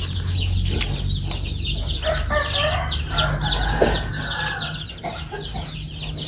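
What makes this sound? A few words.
rooster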